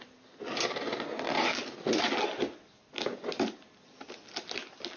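Small knife slicing through packing tape and cardboard on a parcel: irregular scratchy rasping cuts, a second or so each with short pauses, and a few sharp clicks.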